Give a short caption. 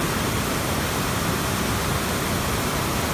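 Fast, turbulent river water rushing and foaming white past a water-intake screen: a loud, steady rush that does not change.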